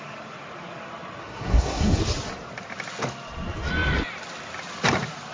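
A gymnast's feet landing on a balance beam: two heavy, low thuds about two seconds apart, with a couple of sharp slaps on the beam in between and after.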